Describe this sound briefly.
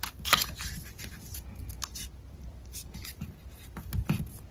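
Origami paper being folded and creased by hand: faint rustling and crinkling, with scattered sharp ticks and taps as the sheet is pressed against the table.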